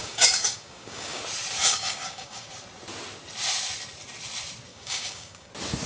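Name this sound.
coffee grinder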